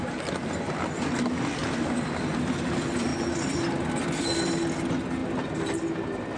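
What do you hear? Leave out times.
Diesel locomotive hauling a train past, its engine note and the wheels clicking over rail joints.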